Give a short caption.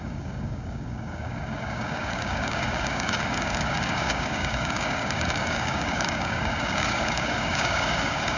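Texas Chainsaw novelty ground firework spraying sparks.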